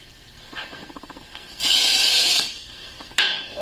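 Compressed air hissing from an air chuck into an inner tube's valve stem for just under a second, cutting off abruptly, then a sharp click. A quick run of small ticks comes before the hiss.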